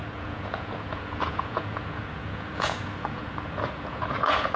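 Handling of a plastic clock case: scattered light clicks and taps, with two louder sharp knocks, one about three seconds in and one near the end.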